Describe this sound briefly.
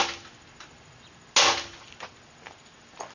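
Plastic blades of a Galaxy box fan being struck through the grille with a long pole.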